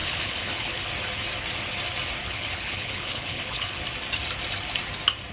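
Chicken and onions in tomato sauce sizzling steadily in a frying pan, slowly getting quieter. Near the end come a few sharp clinks of a metal spoon against a ceramic bowl as water is spooned into the pan.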